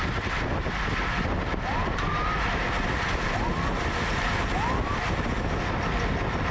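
Wind rushing steadily over the microphone of a camera on a bicycle riding at speed in a racing pack. Three short rising squeals stand out briefly in the middle.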